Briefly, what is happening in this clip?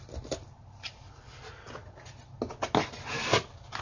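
Cardboard camera packaging being handled: a black cardboard insert slid out of the box and the inner cardboard compartments opened, giving scattered rustles, scrapes and light taps.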